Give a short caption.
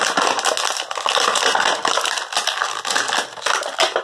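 Clear plastic wrapping being crinkled and pulled off a small toy by hand.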